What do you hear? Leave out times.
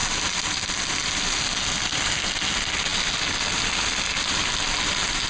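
Onions, leeks and other vegetables sizzling in oil in a deep sauté pan: a steady frying hiss.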